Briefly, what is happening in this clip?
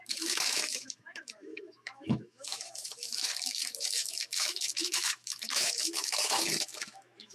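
A trading-card pack wrapper being torn open and crinkled by hand, in a run of short crackling bursts.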